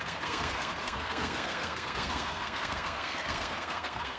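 A heap of empty aluminium beer cans clattering and rattling continuously as a hand shoves them aside; the clatter stops abruptly at the end.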